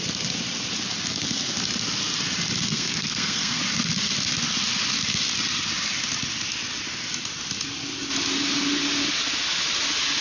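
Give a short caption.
TOMIX N-gauge model train running on plastic track: a steady hissing, crackly rattle of the small wheels and motor.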